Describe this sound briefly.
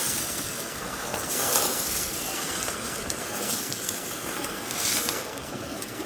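Small creek running: a steady rushing hiss of moving water that swells now and then.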